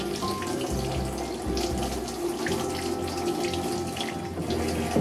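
Water running from a tap into a stainless-steel sink and splashing over hands being rinsed under it.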